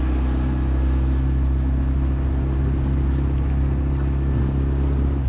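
A boat's motor running at a steady speed, a low even drone that cuts off suddenly about five seconds in. Two sharp clicks follow, and wind and splashing water take over.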